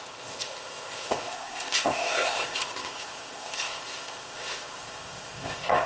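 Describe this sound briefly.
Scattered clacks and knocks from a spring clamp and a metal bandsaw wheel being handled on a wooden bench while a urethane bandsaw tire is stretched onto the rim.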